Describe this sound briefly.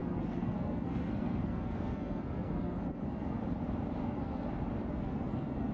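The car ferry Blueline's engines give a steady low drone as the ship manoeuvres alongside the quay while berthing.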